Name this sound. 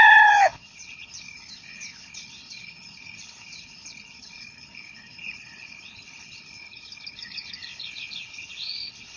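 rooster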